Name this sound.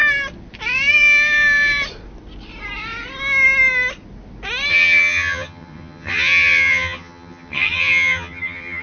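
cat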